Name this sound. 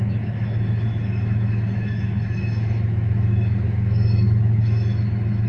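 locomotive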